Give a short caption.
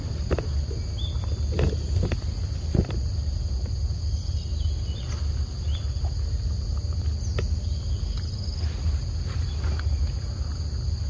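A steady chorus of insects buzzing at several high pitches, over a low steady rumble. Scattered short clicks and smacks come from a macaque chewing mango close to the microphone.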